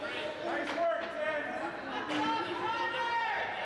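Several people talking at once in an ice rink: overlapping chatter with no single clear voice.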